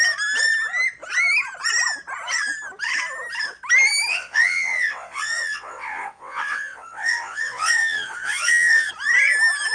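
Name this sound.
puppy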